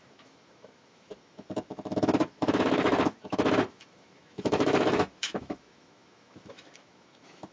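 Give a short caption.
Metal parts of an Umarex Colt SAA CO2 revolver being handled and fitted together.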